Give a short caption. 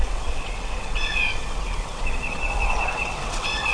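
Bird calls in the woods.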